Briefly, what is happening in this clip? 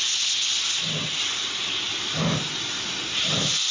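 Steam locomotive hissing steam.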